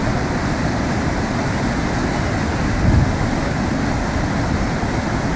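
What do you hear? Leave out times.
Big Sioux River waterfall and rapids rushing: a steady, even wash of falling water with no letup, with low gusts of wind buffeting the microphone.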